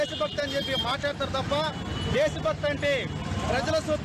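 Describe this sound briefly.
A man speaking Telugu close to the microphone, with road traffic behind him.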